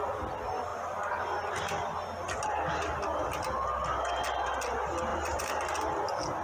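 Ratchet wrench clicking in irregular runs as it unscrews a spark plug from a Honda K20 engine's cylinder head.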